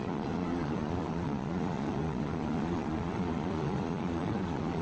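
Metro train running, a loud, steady noise without breaks.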